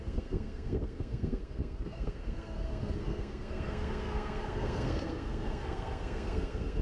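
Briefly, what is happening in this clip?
Mazda MX-5 race car's four-cylinder engine heard from onboard at racing speed, its pitch climbing and falling as it is driven through the gears, over heavy rumble and wind buffeting.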